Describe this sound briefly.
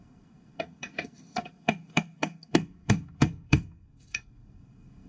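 Hammer tapping a deep socket to drive a new crankshaft oil seal home into a Husqvarna 394XP chainsaw crankcase: sharp metallic taps. Three quick taps come first.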